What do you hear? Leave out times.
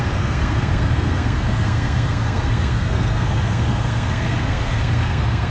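Honda 400X parallel-twin motorcycle engine running at a steady cruising speed, with wind rushing over the microphone.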